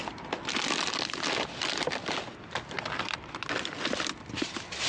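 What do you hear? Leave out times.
Plastic bags rustling and crinkling as packaged goods are shifted around by hand, in irregular bursts with a few light knocks of packages being set down.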